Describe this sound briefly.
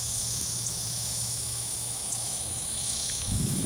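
Steady high-pitched drone of chirring insects.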